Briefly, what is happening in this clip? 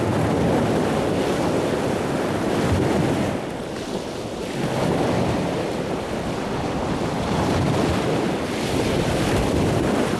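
Ocean waves washing in.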